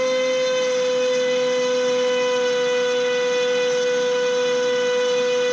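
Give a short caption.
LDpower 2305 2600 kV brushless motor spinning a DAL 5045 V2 bullnose propeller on a thrust stand: a steady, loud whine held at part throttle.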